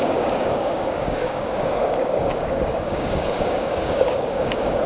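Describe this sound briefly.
Surf washing on the shore in slow swells, with wind on the microphone and a few light clicks.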